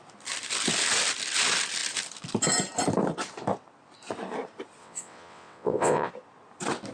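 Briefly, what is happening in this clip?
Plastic packaging crinkling and rustling as it is pulled off and handled while a new circular saw is unpacked from its cardboard box. Long runs of crinkling in the first two-thirds give way to shorter rustles and clicks.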